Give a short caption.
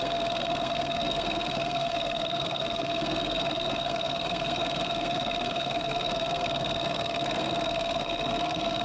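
Milling machine spindle running a corner rounding end mill through the edge of an aluminium plate lubricated with WD-40, hand-fed.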